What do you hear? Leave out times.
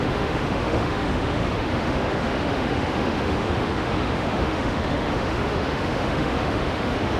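Bald River Falls, a waterfall of about ninety feet, rushing steadily: an even, unbroken wash of falling water, full in the lows and fading in the highs.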